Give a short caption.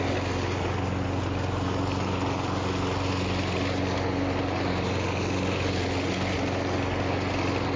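Hyundai L5520S petrol lawn mower running at a steady, unchanging engine speed: an even hum.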